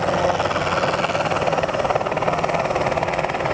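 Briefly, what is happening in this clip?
Enstrom 480B-G turbine helicopter flying low, its turboshaft engine running steadily under a fast, even beat from the main rotor.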